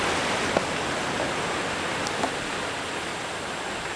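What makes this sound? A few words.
sea waves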